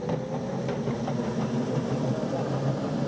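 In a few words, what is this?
tram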